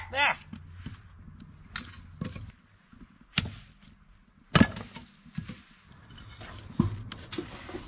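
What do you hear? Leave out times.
Hatchet splitting kindling.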